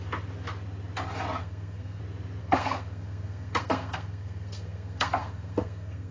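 A metal spoon clinking and scraping in a roasting tin as pan juices are spooned over a roast chicken, in several separate strokes, over a steady low hum.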